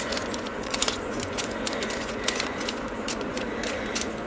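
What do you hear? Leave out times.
Plastic mirror cube being turned by hand: irregular light clicks and clacks of its layers turning, some in quick little runs, over a steady faint hiss.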